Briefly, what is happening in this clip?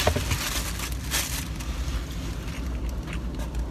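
Paper wrapping and a foam takeout container rustling and crinkling as they are handled.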